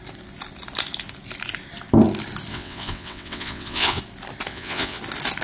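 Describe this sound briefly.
Clear cellophane shrink-wrap being peeled and torn off a boxed card deck, crinkling irregularly.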